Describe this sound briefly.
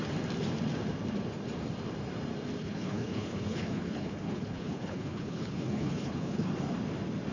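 Freight train container wagons rolling past at close range: a loud, steady rumble of steel wheels on rail with clattering over the rail joints.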